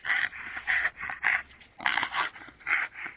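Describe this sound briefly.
A dog panting in quick, short breaths.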